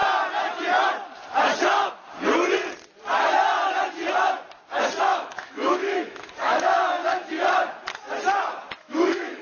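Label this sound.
crowd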